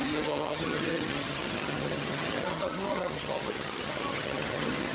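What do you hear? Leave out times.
Indistinct voices of people talking nearby over a steady hiss of background noise, with no single clear mechanical sound standing out.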